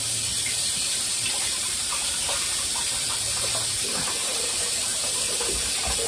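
Kitchen tap running water into the sink in a steady hiss, coming on suddenly and shutting off a little over five and a half seconds in.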